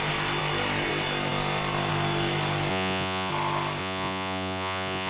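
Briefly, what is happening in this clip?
A power tool motor running steadily at constant speed, a loud even hum and whir with no let-up.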